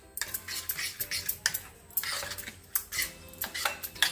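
Metal spoon clinking and scraping against a mixing bowl in irregular light clicks, stirring a thick gram-flour spice batter.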